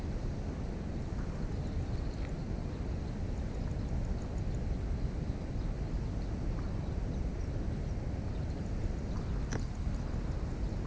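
Steady low rumbling noise with no distinct pitch, and a single sharp click about nine seconds in.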